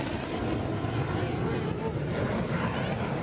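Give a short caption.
Loud, continuous jet noise from a formation of four military display jets passing overhead, with a swirling, phasing rush as the sound sweeps. It breaks off sharply at a couple of cuts.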